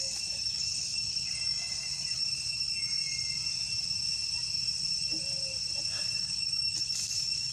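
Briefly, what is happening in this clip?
Steady chorus of forest insects: a continuous high whine at two pitches, over a low background rumble, with a few faint short chirps now and then.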